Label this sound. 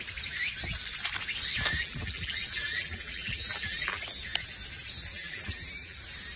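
animal call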